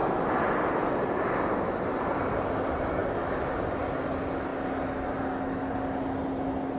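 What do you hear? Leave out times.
Boeing 777 airliner's twin jet engines at takeoff power as it lifts off and climbs away.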